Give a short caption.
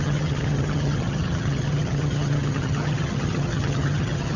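Piston engines and propellers of taxiing World War II warbirds, a steady, loud drone.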